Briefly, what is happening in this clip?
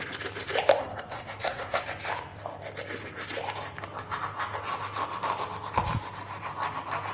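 Toothbrush scrubbing teeth in rapid, irregular back-and-forth strokes, a wet scratchy rubbing.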